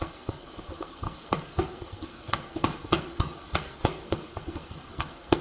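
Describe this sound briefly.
Quench water boiling against a red-hot cast iron anvil sunk in a steel drum.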